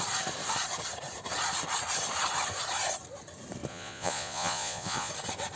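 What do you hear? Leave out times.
Snow crunching and scraping as a bare hand and the edge of a wooden cutting board sweep and pack it, with many small crackles.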